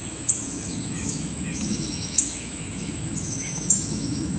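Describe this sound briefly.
Outdoor summer insect chorus: a steady high-pitched drone.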